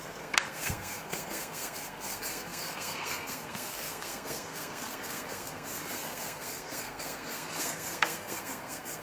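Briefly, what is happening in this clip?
Green colored pencil scratching back and forth on coloring-book paper as a picture is shaded in, a steady sound with a few brief knocks.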